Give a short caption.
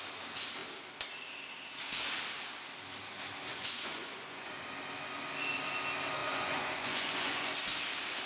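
Automatic rebar mesh welding machine running.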